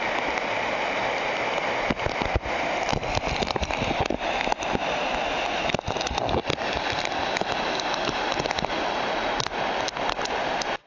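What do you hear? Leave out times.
Swollen river in flood rushing past in a steady wash of water noise.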